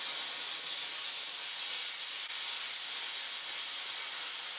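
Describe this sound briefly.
Plasma cutter cutting through diamond-plate steel: a loud, steady hiss of the arc and its air jet.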